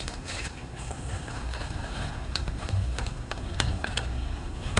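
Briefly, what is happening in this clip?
Washi tape being peeled slowly off the edge of a watercolor sketchbook page: faint, scattered crackling ticks.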